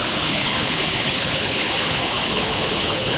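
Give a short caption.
Steady, even machinery noise, a dense rush with no rhythm or distinct strikes.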